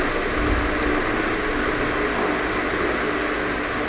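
Steady background hiss and room noise from the recording microphone, with no distinct events.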